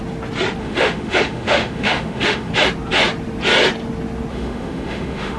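Quick series of about nine brushing, scraping strokes, roughly three a second, as loose moss is swept with a hand and a tarot card across a cloth-covered table during cleanup. The strokes stop a little after three and a half seconds in.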